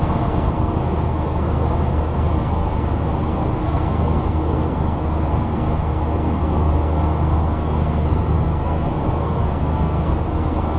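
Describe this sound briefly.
Ikarus C42 microlight's engine and propeller droning steadily in cruise, with wind rushing over an exposed wing-mounted camera.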